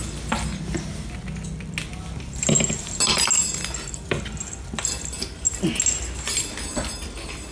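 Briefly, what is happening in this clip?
A cat playing with a small plastic ball toy, its paws and the toy making scattered knocks and taps on the wooden floor and cabinet.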